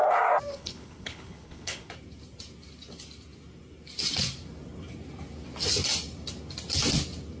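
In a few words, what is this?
dog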